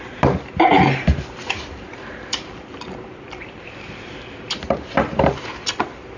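Scattered clicks and light knocks of small plastic candy containers handled on a wooden table, with a short vocal outburst a little after half a second in and another cluster of clicks about four and a half seconds in.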